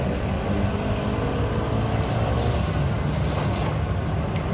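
Mercedes-Benz OH 1626 coach's rear-mounted diesel engine running in a steady low drone as the bus pulls slowly round a tight hairpin bend, with motorcycle engines passing close by.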